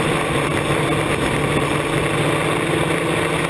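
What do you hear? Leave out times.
Hexacopter's six electric motors and propellers buzzing in flight, heard from the onboard camera, the pitch shifting up and down with throttle.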